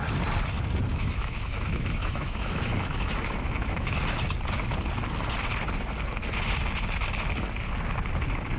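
Wind rushing over an action-camera microphone while a full-suspension mountain bike rolls down a trail, with steady tyre rumble and frequent small knocks and rattles from the bike.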